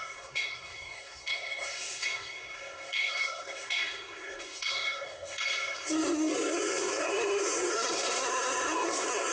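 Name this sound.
steam locomotive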